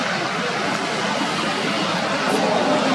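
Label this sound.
ambient noise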